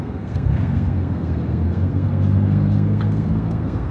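A heavy engine running with a low, steady drone that swells about half a second in and eases near the end, over city background noise.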